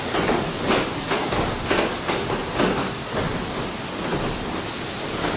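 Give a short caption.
Water mill interior: a steady rush of water with irregular knocks and clatters from the mill machinery.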